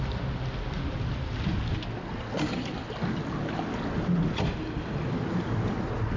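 Steady wind and water noise on a small fibreglass boat, broken by two sharp knocks about two seconds apart as a deck hatch lid over a water-filled compartment is opened and shut.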